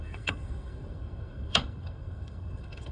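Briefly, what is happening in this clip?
A 14 mm open-end wrench clinking on a metal brake line fitting at the master cylinder, giving a scattering of light metallic clicks.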